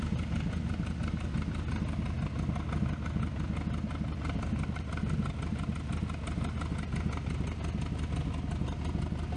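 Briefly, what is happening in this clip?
The V8 engine of a custom 1930 Ford Model A hot rod idling steadily.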